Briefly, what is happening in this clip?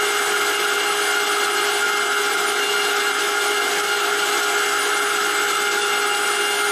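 Brushless electric motor driving a Vivolo gear oil pump, whining steadily at high speed.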